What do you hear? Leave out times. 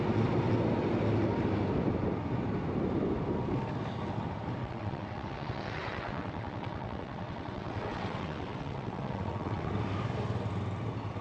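Motorcycle running on the move, its engine a steady low hum under rushing wind and road noise on the handlebar-mounted camera's microphone.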